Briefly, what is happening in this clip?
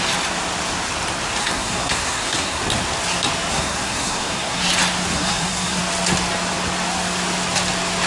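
Steady outdoor rush of road traffic and wind on the microphone, with scattered sharp clicks.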